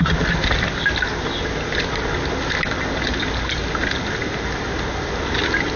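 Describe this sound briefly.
American robin bathing in a shallow bird bath, fluttering its wings and splashing water in short bursts.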